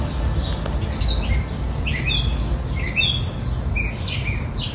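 Small birds chirping: a quick series of short high chirps, some rising and some falling, over a steady low background rumble.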